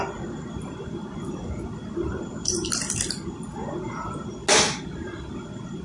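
Silicone spatula stirring thick custard in a saucepan, with a few light knocks and scrapes against the pot; the sharpest knock comes a little before four and a half seconds in, over a faint steady low rumble.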